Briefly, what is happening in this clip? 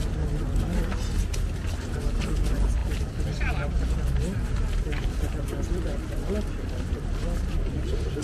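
City street background noise while a group walks along the pavement: a steady low rumble of traffic, with scattered quiet voices of people talking among themselves.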